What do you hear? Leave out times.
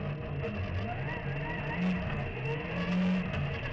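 Rally car engine heard from inside the cabin, accelerating hard, its pitch climbing and dropping back at gear changes, with grit and stones from the dirt surface ticking against the car.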